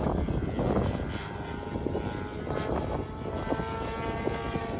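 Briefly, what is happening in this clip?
Petrol engine of a large RC aerobatic plane, a GP123 with tuned exhausts, buzzing in flight with its propeller. Its pitch rises and falls as it manoeuvres.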